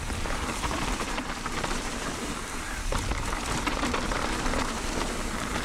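Mountain bike riding down a wet dirt trail, heard through a chin-mounted action camera: steady wind buffeting on the microphone with a heavy low rumble, plus tyre noise and the bike rattling over the ground.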